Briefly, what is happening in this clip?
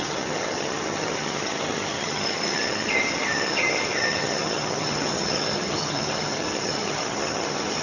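Steady high-pitched drone of forest insects.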